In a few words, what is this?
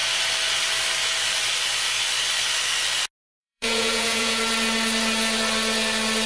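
power sander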